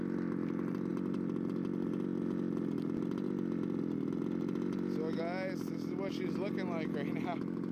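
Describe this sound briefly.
Small two-stroke gas engine of a 1/5-scale RC truck idling steadily, the truck parked with the engine running.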